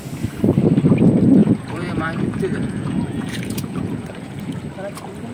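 Wind buffeting the microphone in the open air on a small wooden boat, loudest for about a second near the start, over a steady low background; a brief faint voice is heard in the middle.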